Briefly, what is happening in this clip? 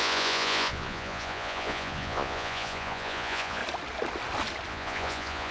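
Fast river water rushing in a loud, steady hiss.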